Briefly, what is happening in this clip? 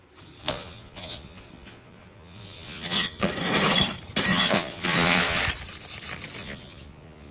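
Dry cat kibble scooped from a storage bin with a plastic scoop and poured into a metal food bowl, the pellets rattling and clinking.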